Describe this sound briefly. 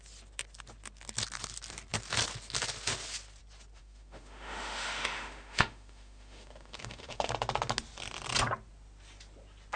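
Sheets of A4 120 gsm paper being handled, rustling and sliding against each other in repeated bursts.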